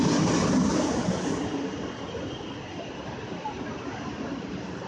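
Electric-hauled passenger train rolling past along a platform: the locomotive goes by loudly with a hissing rush, and after about a second and a half the noise drops to the quieter, steady rumble of the coaches passing.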